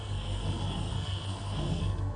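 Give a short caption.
CNC glass cutting table running with a steady low machine hum, its carbide cutting wheel scoring the glass sheet with a high hiss in two stretches.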